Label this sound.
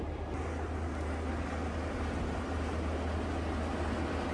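bulldozer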